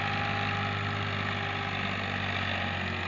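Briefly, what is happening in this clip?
Diesel engine of a Farmtrac Champion tractor running steadily while pulling a field implement.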